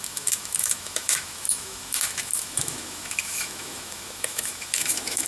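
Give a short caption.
A metal pick clicking and scraping at the cracked glass edge and soft plastic side frame of a Huawei P10 display module, with crackles as the plastic frame bends. The clicks and scratches are scattered through.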